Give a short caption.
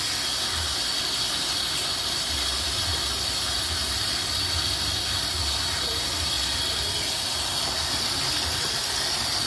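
Kitchen faucet running steadily, its stream splashing over squash pieces in a plastic colander as they are rubbed clean by hand, with a few soft knocks of the pieces shifting.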